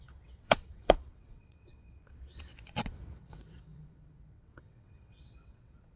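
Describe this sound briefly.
Carving axe chopping into a cherry spoon blank against a wooden chopping block.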